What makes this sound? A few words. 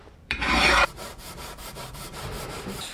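sander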